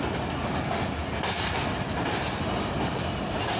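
Pakistan Express passenger coaches rolling slowly past, their wheels clacking over the rail joints. A sharp clank about one and a half seconds in is the loudest moment, with another near the end.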